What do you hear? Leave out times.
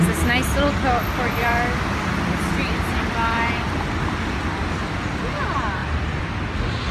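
City street traffic.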